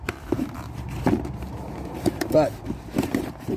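A cardboard box being handled and its lid flipped open, with a few short sharp clicks and taps of cardboard about a second apart.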